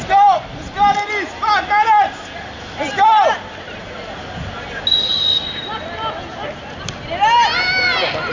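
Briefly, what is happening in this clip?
Voices shouting across an outdoor soccer field.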